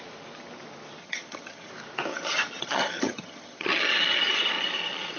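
Makeup products and tools clicking and clattering as they are handled and set down: a few light clicks, a run of sharper knocks about two and a half seconds in, then a clatter about three and a half seconds in that rings on and fades over a second or so.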